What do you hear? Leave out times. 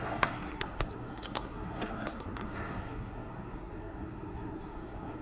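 Marker pen writing on a whiteboard.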